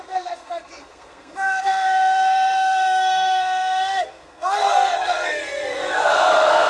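A man's long, steady held shout of a slogan, answered about three seconds later by a crowd of men shouting back together in unison, their voices falling in pitch: a call-and-response religious slogan.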